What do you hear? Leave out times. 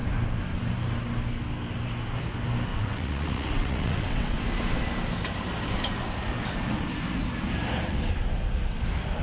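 Sukhoi Superjet 100's twin PowerJet SaM146 turbofans running as the jet touches down and rolls out on a wet runway.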